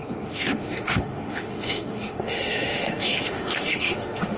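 Foil booster pack and trading cards handled by hand: scattered small crinkles and clicks, with a short rustle of the wrapper about two and a half seconds in.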